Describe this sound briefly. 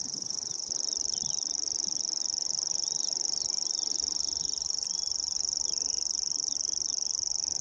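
Grasshopper warbler reeling.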